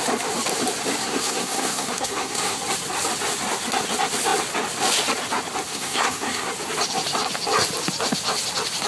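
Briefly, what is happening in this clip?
Young Beauceron dogs panting as they play, over a steady noisy background.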